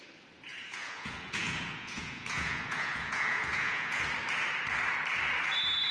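Spectators in a sports hall clapping in a steady rhythm, about three claps a second, growing louder. A referee's whistle sounds briefly near the end, the signal for the serve.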